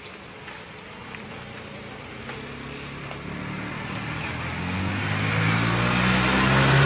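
A motor vehicle's engine drawing closer, getting steadily louder for several seconds with a low engine hum and rushing road noise. It is loudest about seven seconds in, then falls off sharply.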